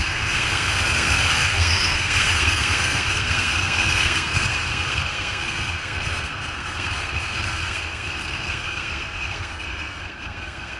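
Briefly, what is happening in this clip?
Wind rushing over the microphone of a riding motorcycle, with the engine and tyre noise underneath as it runs at road speed.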